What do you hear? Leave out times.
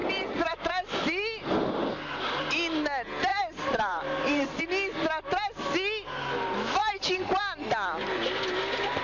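Rover 216 rally car's 1.6-litre engine heard from inside the cabin at full stage pace, its pitch repeatedly climbing and dropping with throttle, gear changes and braking between corners.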